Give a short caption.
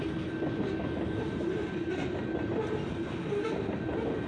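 Canadian Pacific coal train's open-top coal cars rolling past close by: steady noise of steel wheels running on the rails, with a constant droning tone underneath.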